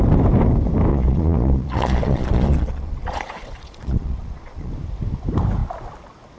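Wind buffeting the microphone in loud gusts that ease off near the end. About two and a half to three and a half seconds in there is splashing as a hooked largemouth bass thrashes at the surface beside the boat.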